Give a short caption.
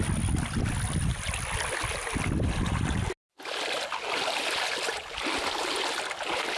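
Shallow river water flowing and trickling.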